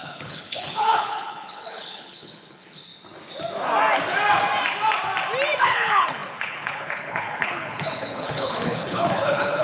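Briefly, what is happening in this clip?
Live basketball play in a gymnasium: a basketball bouncing on the hardwood court, sneakers squeaking, and players and spectators calling out.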